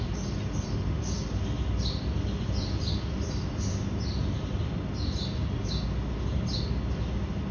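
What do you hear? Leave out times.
Honeybee swarm clustered on a branch, giving a steady low hum, with small birds chirping over it in short high notes that come in quick runs throughout.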